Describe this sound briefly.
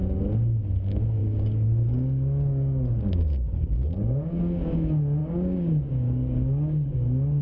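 VW Golf GTI rally car's engine, heard from inside the car, revving up and down with throttle and gear changes.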